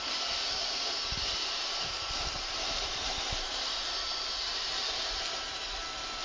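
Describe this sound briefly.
iRobot Roomba 570 robot vacuum cleaning carpet: its motors give a steady whirr with a high whine.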